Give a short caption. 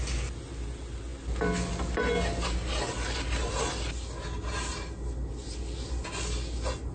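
Diced onions sizzling in foaming butter in a cast iron skillet.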